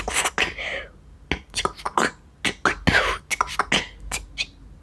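Vocal beatboxing by a boy with one hand cupped over his mouth: sharp mouth-made clicks and drum-like hits in a quick, uneven rhythm, with a brief pause about a second in.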